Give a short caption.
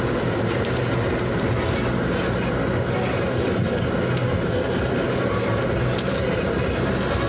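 Car driving along, heard from inside the cabin: a steady mix of tyre and road noise with a low engine hum.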